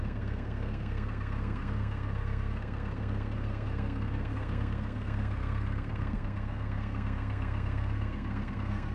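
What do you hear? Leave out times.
Diesel engine of a telehandler running steadily at idle.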